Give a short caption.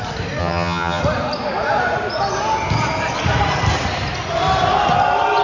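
Volleyball players' voices calling and shouting across a large hall, some calls held long.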